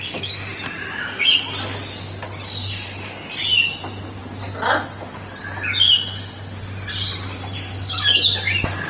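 Wild birds chirping and calling, a string of short high calls a second or so apart, some sliding down in pitch, over a faint steady low hum.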